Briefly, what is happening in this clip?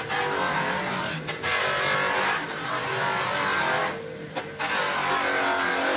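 Bench buffing machine's electric motor running steadily, with a cricket bat pressed against the spinning cloth buffing wheel; the rubbing hiss swells and drops several times as the bat is worked across the wheel and eased off.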